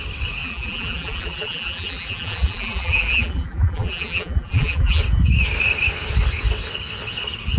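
Axial SCX24 mini RC crawler's small electric motor and gears whining steadily as it creeps up a steep rock face, with its tyres scraping and rasping on the rock. Low irregular thumps come and go, loudest a little past halfway.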